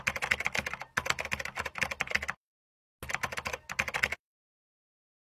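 Keyboard typing: rapid runs of key clicks, a long run of about three seconds, a short pause, then about a second more before it stops.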